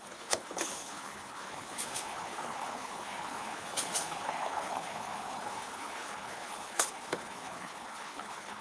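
Fresh gasoline pouring from a plastic fuel can's spout into a push mower's fuel tank, a steady trickling hiss that swells in the middle. A few sharp clicks sound through it.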